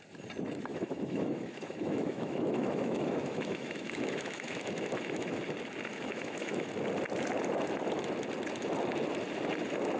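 Mountain bike riding on a dirt road: a steady rush of wind on the microphone over tyre noise on the dirt, with scattered small clicks and rattles.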